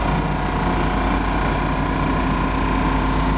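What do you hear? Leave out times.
Stadler GTW diesel multiple unit's engines running steadily beside the platform: an even low drone with a steady higher tone over it.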